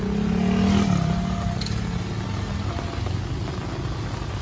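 Motorcycles riding past on a wet road, engines running, with one revving up close by and loudest about a second in.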